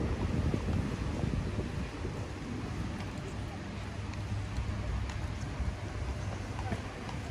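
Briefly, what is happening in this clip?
Footsteps on cobblestone paving, small scattered clicks of shoe soles.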